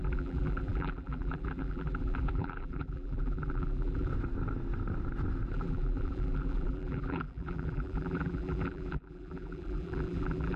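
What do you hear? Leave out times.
Mercury Racing 400R supercharged outboard running at high speed on a flats boat, with wind buffeting the microphone and water rushing off the hull.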